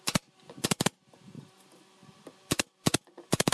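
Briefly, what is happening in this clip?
Blue bar clamps being ratcheted and adjusted on a wooden frame.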